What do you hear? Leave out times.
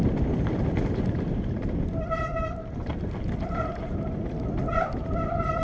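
Mountain bike tyres rumbling over a dry dirt trail.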